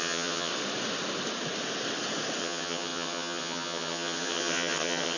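Ocean surf: small waves breaking and washing up the beach in a steady rushing hiss, swelling a little about four seconds in.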